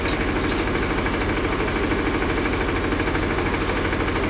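An engine running steadily at idle, with a fast, even chugging pulse.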